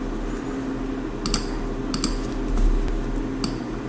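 A few faint computer mouse clicks over near silence: one about one and a half seconds in, a quick cluster a little after two seconds, and one more near the end.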